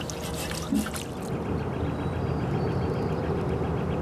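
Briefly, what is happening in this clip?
Water spraying from a hose nozzle and splashing over a stainless steel barbecue as it is rinsed, with scattered sharp knocks and clanks against the metal. The sound changes abruptly a few times.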